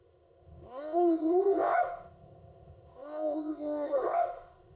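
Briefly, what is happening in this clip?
Spotted hyena whooping.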